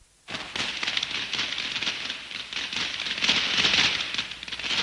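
Dense, continuous crackling and popping that starts about half a second in and grows louder toward the end.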